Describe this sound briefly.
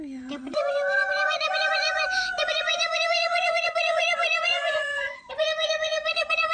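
A child's high-pitched voice making long, drawn-out, wavering vocal sounds in play: a short falling glide.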